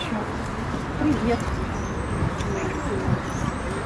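Indistinct voices of people talking in the background, with no clear words, over a steady outdoor murmur.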